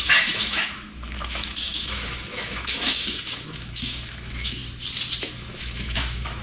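A small dog's claws clicking and paws tapping on a laminate floor as it hops about, an irregular run of short taps.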